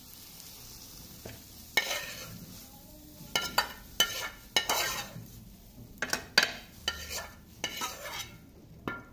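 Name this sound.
frying pan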